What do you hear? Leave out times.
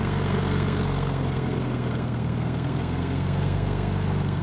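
Klemm 35D light monoplane's small four-cylinder inverted inline piston engine idling with the propeller turning as the aircraft taxies slowly on grass, a steady low drone. The sound dips sharply for an instant a little before the three-quarter mark.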